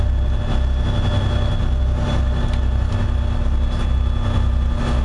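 Fishing charter boat's engine running with a steady low rumble and a faint even hum, heard from inside the boat's cabin.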